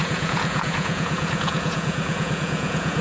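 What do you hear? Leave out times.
ATV engine idling with a rapid, even putter while the four-wheeler sits half-submerged in pond water.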